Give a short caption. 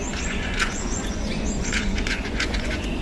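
A cat crunching dry kibble from a plastic plate: faint, irregular clicky crunches, with a few brief bird chirps behind.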